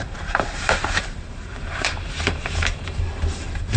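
Sheet of origami paper being folded and creased by hand: a few sharp crackles and snaps of the paper, the loudest about a second in.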